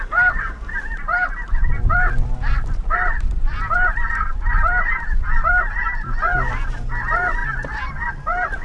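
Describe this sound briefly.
Snow geese calling.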